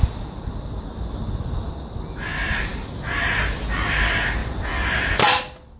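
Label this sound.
air rifle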